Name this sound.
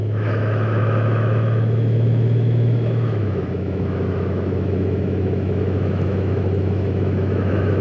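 motorcycle engine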